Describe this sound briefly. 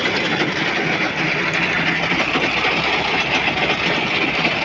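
Tractor engine running steadily under load, together with the working noise of a tractor-mounted corn harvester whose gathering chains pull in and process dry corn stalks.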